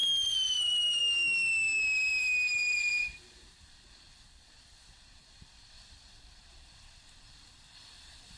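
Firework whistle: one loud, shrill tone that falls slowly in pitch and cuts off suddenly about three seconds in. It is followed by the quieter hiss of a ground fountain firework spraying sparks.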